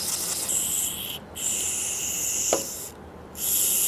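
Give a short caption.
Aerosol carb/choke and parts cleaner (Gumout Jet Spray) hissing out through a red extension straw as it is sprayed into a VVT oil filter screen to flush out oil residue. There are three longer sprays.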